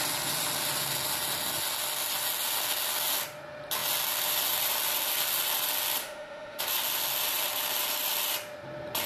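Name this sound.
welding arc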